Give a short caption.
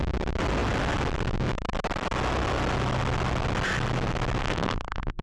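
Extremely loud, heavily clipped and distorted noise that drowns out any tune.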